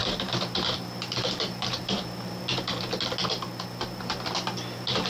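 Computer keyboard being typed on: an uneven run of key clicks, several a second, as an email address is entered.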